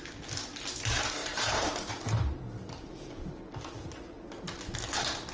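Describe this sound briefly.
Foil trading-card pack wrappers crinkling and tearing in the hands in irregular bursts, over a faint steady hum.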